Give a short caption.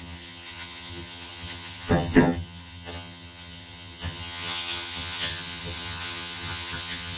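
Chopped onion, garlic and ginger sizzling in a little oil in a stainless steel pot, stirred with a wooden spatula that scrapes and taps against the pot.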